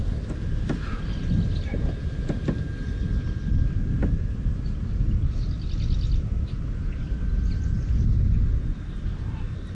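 Wind noise on the microphone, a steady low rumble, with faint bird chirps about five and a half to six and a half seconds in and a few light clicks.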